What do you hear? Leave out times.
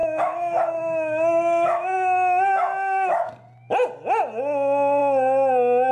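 Australian Shepherd howling in two long, drawn-out howls with a short break between.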